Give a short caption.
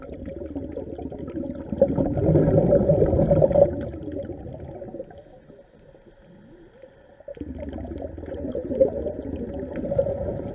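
Underwater sound of a diver's breathing regulator.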